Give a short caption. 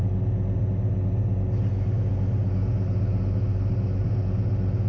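Crane truck's diesel engine running steadily at a constant speed to drive the knuckleboom crane's hydraulics.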